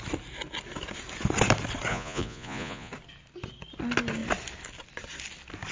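Cardboard box and cellophane-wrapped makeup palette being handled and unpacked: irregular rustling and crinkling with small clicks and knocks.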